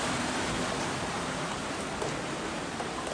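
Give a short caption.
Heavy rain falling steadily, a dense even hiss with scattered drop clicks.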